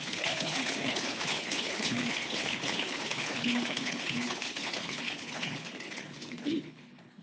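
Audience applauding, the clapping dying away near the end, with a few voices under it.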